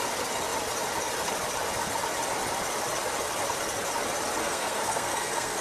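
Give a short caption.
Large electric horizontal band sawmill running and cutting through a big log.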